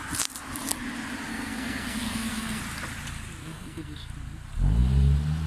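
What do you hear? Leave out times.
A motor vehicle's engine running as a low, steady hum.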